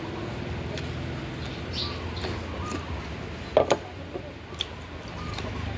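A metal spoon and chopsticks working in a noodle bowl, with two sharp clinks against the bowl about three and a half seconds in. Under it are a steady low hum and a few faint bird chirps.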